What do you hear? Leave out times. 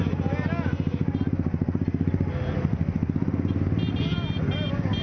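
Many motorcycle and scooter engines running together at low speed in a procession, a dense steady rumble, with people's voices calling over it.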